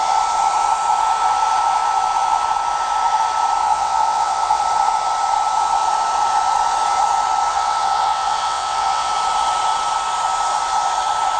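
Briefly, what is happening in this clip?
Handheld hair dryer running steadily, blowing hot air onto a sheet of paper.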